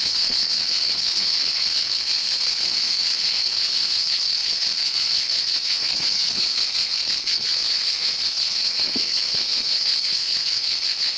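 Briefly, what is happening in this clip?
Insects buzzing in a steady, high-pitched, continuous chorus.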